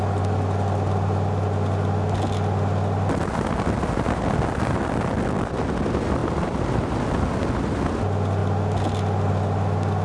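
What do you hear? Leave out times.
Dodge Ram SRT-10 pickup driving at road speed.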